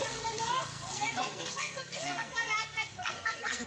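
Excited crowd of adults and children shouting and chattering over one another, with a low steady hum underneath that stops shortly before the end.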